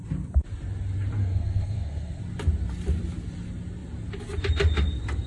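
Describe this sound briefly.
Scattered light clicks and taps from handling drink-making utensils and a plastic blender jar, over a steady low hum.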